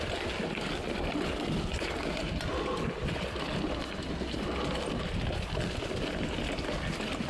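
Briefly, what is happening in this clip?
Mountain bike riding over a dirt trail: a steady rumble of tyres on rough ground, with many small rattles and clicks from the bike.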